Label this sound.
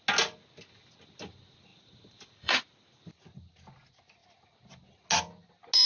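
metal lathe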